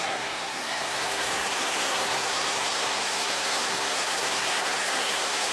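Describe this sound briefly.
O-gauge model trains running on three-rail track: a steady rolling hiss and rattle of wheels on rail.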